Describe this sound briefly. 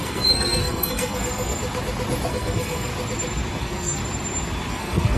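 Busy city street traffic noise, with buses and other vehicles running.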